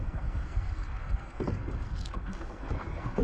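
Water lapping and small splashes against a plastic fishing kayak's hull, with scattered light knocks over a low rumble of wind on the microphone.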